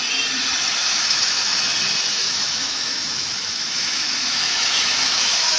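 Spoonfuls of palmyra palm fruit (tal) batter sizzling in hot oil in a frying pan: a steady, bright hiss of frying that starts as the first spoonful goes in.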